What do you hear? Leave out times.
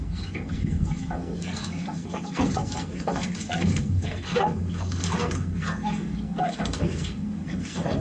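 Bait knife filleting a slimy mackerel on a cutting board: irregular short scrapes, cuts and taps as the blade works along the backbone, over a low steady hum.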